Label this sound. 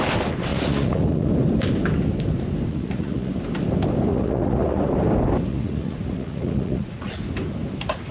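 lake ice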